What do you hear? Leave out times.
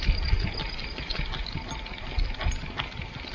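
Rustling, soft thumps and small clicks from a dog moving about in the forest, picked up by an action camera worn on the dog.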